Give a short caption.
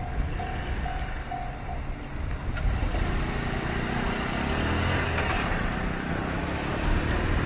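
A train carrying newly built Shinano Railway SR1 series electric cars rolls past on a delivery run, the wheels clattering along the rails.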